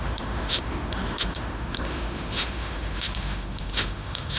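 Ferrocerium rod scraped repeatedly with a striker: about a dozen short, sharp, high scrapes at an uneven pace. The sparks are falling too far from the cotton tinder to catch.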